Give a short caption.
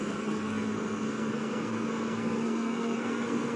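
Steady engine drone that slowly rises in pitch and grows louder, over a rushing hiss.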